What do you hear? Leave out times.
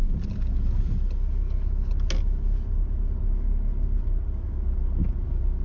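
Inside a car's cabin: steady low engine and road rumble of a car moving slowly through a parking manoeuvre.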